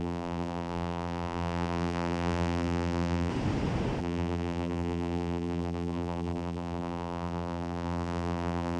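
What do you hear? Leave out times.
Ocean surf washing onto a beach, with wind blowing over the microphone.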